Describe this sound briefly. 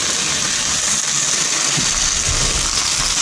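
Sea scallops searing in hot oil in a frying pan, a steady sizzle.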